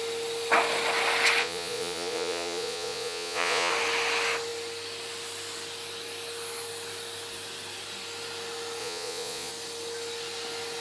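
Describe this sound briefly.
Industrial vacuum cleaner running in blower mode, its hose fitted to the exhaust outlet.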